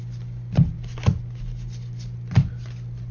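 Trading cards being handled on a desk: four sharp snaps as cards are flipped and squared in the hand, irregularly spaced, over a steady low electrical hum. A short whistle-like tone sounds near the end.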